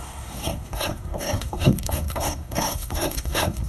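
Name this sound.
heat gun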